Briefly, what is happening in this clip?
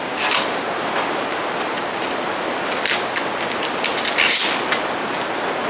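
Dry papery onion skin being peeled off by hand, crackling and rustling in short, irregular bursts.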